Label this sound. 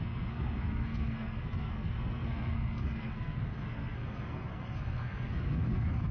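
wind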